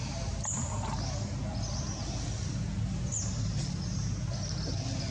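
Repeated short, high-pitched squeaking calls from a small animal, over a steady low background rumble, with two sharp clicks, one just under half a second in and one about three seconds in.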